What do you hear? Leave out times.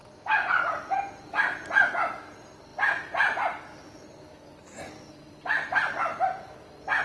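Dogs barking in repeated bouts of several sharp barks each, with short pauses between the bouts.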